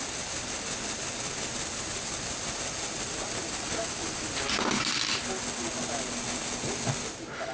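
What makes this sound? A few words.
Lego motor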